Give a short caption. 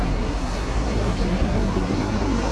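Busy city street ambience.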